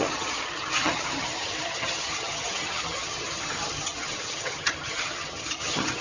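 Marinated goat meat and onions frying in hot oil in a metal kadai, sizzling steadily. A steel spatula stirs the meat, with a few short scrapes and knocks against the pan.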